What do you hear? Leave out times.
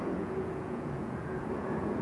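Busy road traffic: cars and trucks passing in a steady stream.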